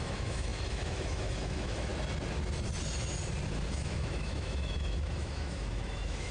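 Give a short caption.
Intermodal freight train of highway trailers on flatcars rolling past close by: a loud, steady rumble and clatter of steel wheels on rail, with brief high-pitched wheel squeals several times.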